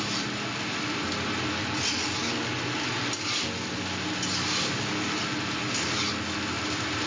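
Fried rice stir-frying in a steel kadai: a steady, loud rushing sizzle, with steel spatulas scraping against the pan several times.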